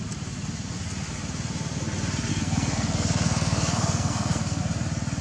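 A motorbike passing by, its engine's rapid low putter growing louder to a peak a little past halfway, then fading.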